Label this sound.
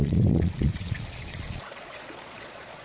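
stream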